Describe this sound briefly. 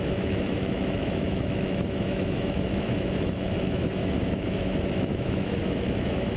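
Pegasus Quik flex-wing microlight in cruising flight: its engine drones at a steady pitch, mixed with a loud rush of wind on the microphone.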